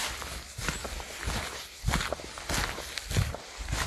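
Footsteps crunching on a gravel path, a person walking in rubber boots at a steady pace, about three steps every two seconds.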